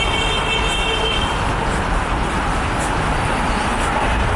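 Steady hiss of a wet city street, rain and traffic on wet road. A high beeping tone sounds over it for the first second and a half.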